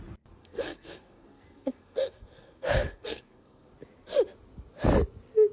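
A person's short breathy gasps, about nine of them in quick succession, some with a brief voiced tone.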